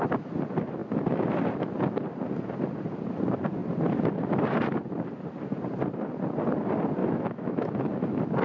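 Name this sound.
wind noise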